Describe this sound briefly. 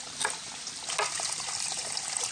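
Kitchen knife chopping carrot on a wooden log-round chopping block.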